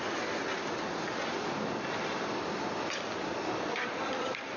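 Crisp fried okra being tossed and stirred in a large metal basin: a steady dry rustle, with a few sharp clinks of a metal spoon against the basin in the second half.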